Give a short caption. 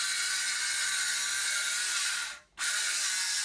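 Loud power saw cutting through a wooden board.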